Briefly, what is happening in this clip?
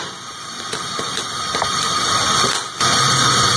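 Gas stove burner hissing steadily, with a few sharp clicks.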